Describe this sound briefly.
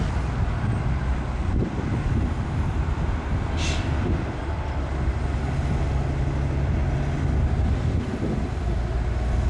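Heavy dump truck's diesel engine running.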